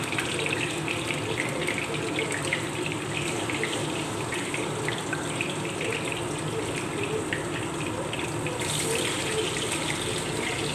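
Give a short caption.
Sweet potato slices frying in hot oil in a pan.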